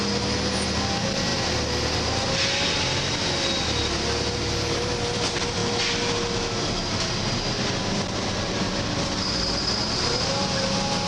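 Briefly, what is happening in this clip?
Volvo B7LA articulated bus with Wright StreetCar body, heard from inside the passenger saloon while driving: the engine and drivetrain run with whines that rise and fall in pitch over a steady hum and road noise.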